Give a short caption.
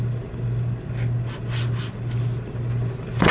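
Paper and cardstock being handled in a cardboard box: soft rustles.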